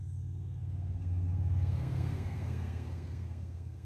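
A vehicle passing on a nearby highway: a low rumble that builds to a peak a little under two seconds in, then slowly fades.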